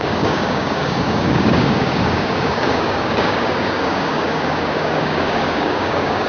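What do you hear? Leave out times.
Steady rushing noise of a rainstorm and floodwater.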